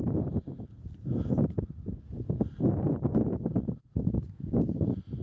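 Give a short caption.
Gusty wind buffeting the phone's microphone.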